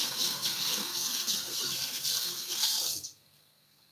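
Kitchen tap running with hands being washed under it, a steady rush of water that shuts off suddenly about three seconds in.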